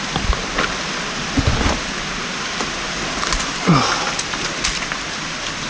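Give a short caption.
Steady rush of falling water and drips from a waterfall and its spray.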